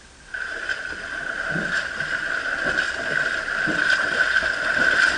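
A swimmer doing butterfly stroke splashes through the water, about one stroke a second, getting louder as they come closer, with the heaviest splashes near the end. A steady high hum runs under it.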